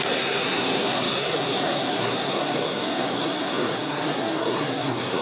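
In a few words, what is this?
welding arc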